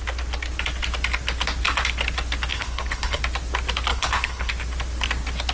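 Typing on a computer keyboard: a quick, uneven run of key clicks over a steady low hum.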